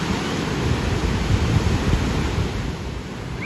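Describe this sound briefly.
Ocean surf breaking, with wind buffeting the microphone and adding a low rumble.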